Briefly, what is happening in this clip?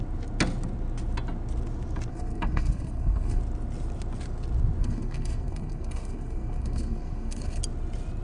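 Irregular clicks, taps and light metallic knocks as chicken drumsticks and metal tongs are moved about on a metal grill grate over an open fire, with a steady low rumble underneath.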